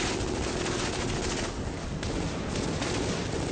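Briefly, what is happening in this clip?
Battle soundscape of sustained machine-gun and rifle fire from recordings of World War II weapons.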